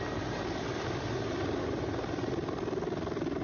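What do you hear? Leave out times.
Military helicopter flying low overhead, its rotor beating in a rapid chop over the loud engine and rotor noise.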